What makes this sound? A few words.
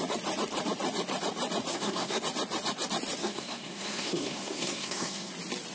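uprooting plant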